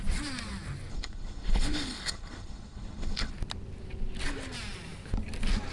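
Baitcasting rod and reel being cast and retrieved: a run of short whirring zips from the reel and line, about one every second and a half, with one sharp click near the middle.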